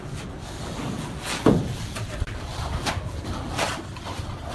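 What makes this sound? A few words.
shovel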